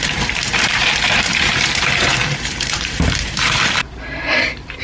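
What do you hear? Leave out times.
Crinkling and crackling of a plastic frozen-dumpling bag being handled.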